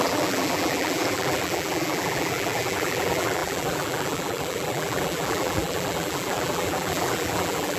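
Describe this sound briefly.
Muddy flash-flood water rushing down a swollen river channel, a steady, loud, unbroken rush.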